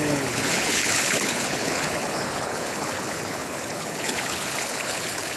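Seawater sloshing and lapping close to the microphone around a swimmer in small waves, a steady rushing wash.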